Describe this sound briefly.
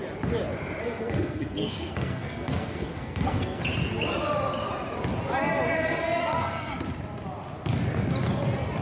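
A basketball bouncing on a gym floor amid players' and spectators' voices in a large hall.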